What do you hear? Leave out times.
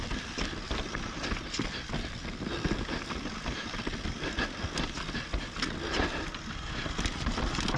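Mountain bike rolling down a rocky dirt singletrack: tyres crunching over loose rock and gravel, with frequent short clatters and knocks from the bike over the rough ground, over a steady low rumble.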